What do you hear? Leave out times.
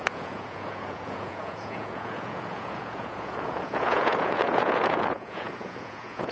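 Wind blowing across the microphone in a steady rush, with four louder gusts of buffeting.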